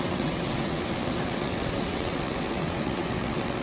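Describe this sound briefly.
Three-head solid-wood planer sander running with a steady machine drone, with a hum that shifts pitch as a board is fed through on the conveyor.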